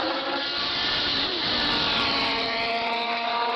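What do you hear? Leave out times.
Several historic Formula 2 racing car engines run together at high revs, their notes overlapping.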